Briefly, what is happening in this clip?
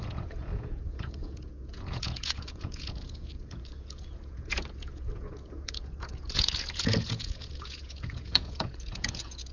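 Clicks and small metallic rattles of a fish lip-grip tool and a lure's treble hooks being handled while a small emperor fish is unhooked, over a steady low rumble.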